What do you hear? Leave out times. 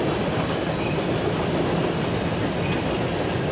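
Railroad cars rolling past on the rails.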